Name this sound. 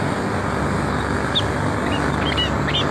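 birds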